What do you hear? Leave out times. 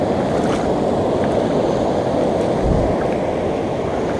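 Steady rush of a flooded river running high and fast past the bank.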